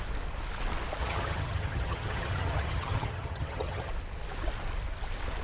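Small waves washing in the shallows, with wind rumbling on the microphone.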